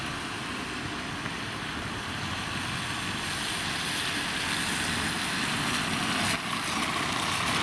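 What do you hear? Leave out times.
Ambulance driving away on a wet road: tyres hissing through standing water over engine noise, with wind on the microphone.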